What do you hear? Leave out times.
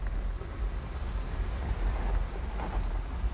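Jeep Wrangler driving on a dirt trail: a steady low rumble of engine and tyres on gravel, with wind buffeting the microphone.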